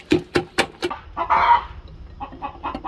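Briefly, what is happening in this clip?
Chickens clucking.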